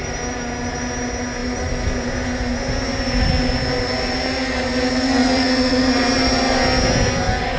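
Ao Sen Ma CG035 quadcopter's brushless motors and propellers buzzing in flight, a steady multi-pitched hum whose pitch shifts with throttle changes. It grows louder from about two and a half seconds in.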